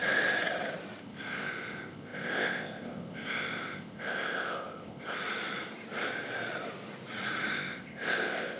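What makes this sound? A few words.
breathing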